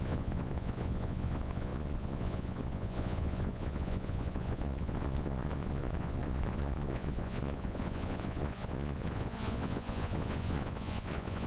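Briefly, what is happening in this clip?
DJI Phantom quadcopter's motors and propellers, heard through the GoPro mounted on it, with heavy wind rumble on the microphone.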